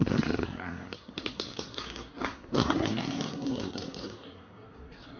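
A child blowing raspberries with his mouth pressed on bare belly skin: a loud spluttering burst near the start, then crackly splutters and a buzzing hum into the skin that fades toward the end.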